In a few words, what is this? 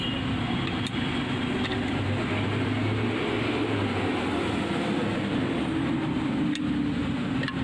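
traffic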